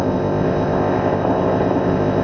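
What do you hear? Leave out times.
F-35 Lightning II's F135 turbofan whining steadily on the ground, with several high tones.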